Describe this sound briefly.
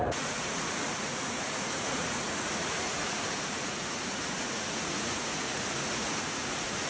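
Nunobiki Falls in heavy flood after record rain: the steady, dense rush of a large volume of falling water and spray.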